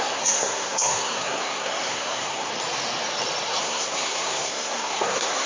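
Steady outdoor background hiss with two short, high chirps in quick succession about half a second to half a second in.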